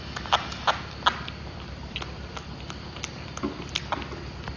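Baby monkey chewing noodles: faint soft smacking clicks, with three louder ones in the first second and a half, over a low steady hum.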